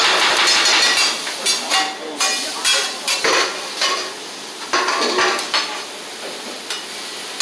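Metal spatulas scraping and clanking on a steel flat-top griddle as the cook chops and turns cheesesteak meat, with the meat sizzling underneath. About a second of fast scraping opens, then a run of separate sharp clanks.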